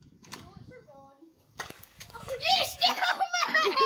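Children shouting excitedly, loud and high-pitched from about halfway in, after a sharp click or two.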